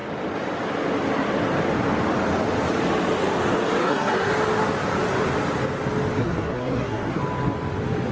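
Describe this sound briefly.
A train running through the station: a long, loud rush of wheel and air noise.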